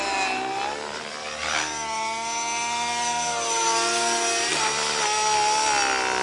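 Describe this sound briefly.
Century Radikal G30 radio-controlled helicopter in flight, its HWC 3D Extreme Pro 29cc two-stroke gasoline engine and rotors running. The engine note repeatedly dips and rises as the load changes through manoeuvres.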